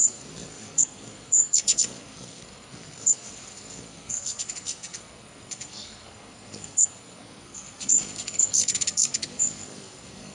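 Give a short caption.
Hummingbirds squabbling at a feeder: bursts of rapid, very high-pitched chattering and sharp single chip notes, the aggressive calls of birds chasing each other off the feeder.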